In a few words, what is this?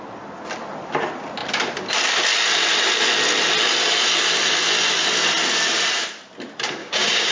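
power tool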